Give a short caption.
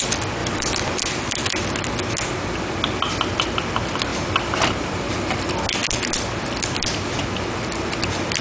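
Flying squirrel gnawing and crunching food held in its paws: bursts of sharp, rapid clicks.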